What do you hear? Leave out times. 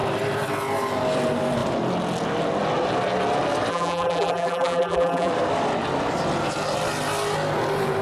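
A field of Super Late Model stock cars racing on a short oval, their V8 engines running hard together.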